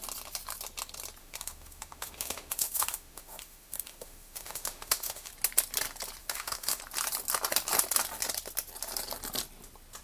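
A foil trading-card booster pack being crinkled and torn open by hand, with the cards then slid out: irregular crackling and rustling that dies down near the end.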